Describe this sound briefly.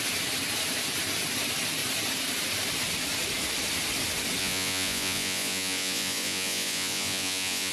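A waterfall's water cascading over rock into a pool, a steady rushing hiss.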